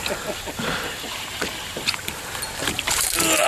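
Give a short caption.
A hooked speckled trout splashing and thrashing as it is lifted from the water and swung aboard a boat.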